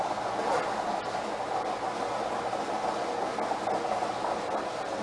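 Plastic bingo balls tumbling in a rotating clear acrylic bingo cage, a steady rattling that mixes the balls before the next draw.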